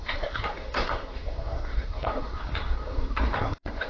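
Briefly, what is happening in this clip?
Computer keyboard typing: faint, irregular keystroke clicks.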